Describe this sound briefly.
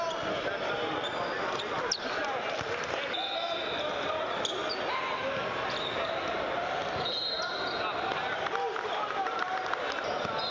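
Live gym sound of a basketball game: crowd chatter in a large hall, a basketball dribbling on the hardwood, and sneakers squeaking on the court now and then.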